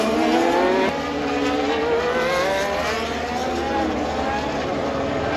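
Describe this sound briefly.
Formula 1 cars' turbocharged V6 engines passing one after another, several at once, each note climbing and dropping in pitch as they accelerate and shift gears.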